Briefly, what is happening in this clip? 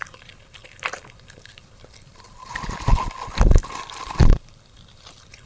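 A West Highland white terrier biting and chewing pieces of fillet steak: scattered short chewing clicks and crunches.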